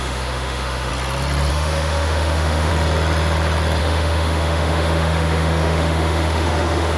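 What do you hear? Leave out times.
Rotax 912iS fuel-injected flat-four aircraft engine with propeller, started for the first time.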